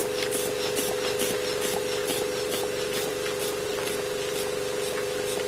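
Manual blood-pressure cuff being worked by its rubber hand bulb: soft, even airy puffs about twice a second that fade out after about three and a half seconds, over a steady low hum.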